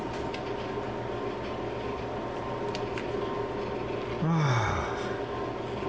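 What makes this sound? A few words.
shaft tap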